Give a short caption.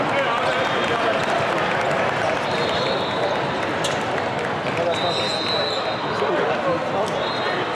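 Din of a busy indoor volleyball hall: many overlapping voices of players and spectators, with volleyballs being struck and bouncing on the court now and then. Short high-pitched tones sound several times.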